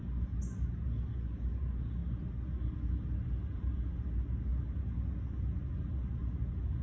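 Wind buffeting the microphone: a steady, uneven low rumble, with one short high click under half a second in.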